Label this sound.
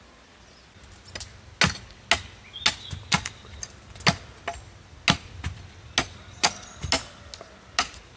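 knocking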